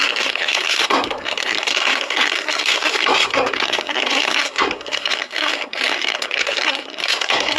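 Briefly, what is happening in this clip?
Plastic food bags crinkling and rustling as they are handled and opened, with a few light knocks mixed in.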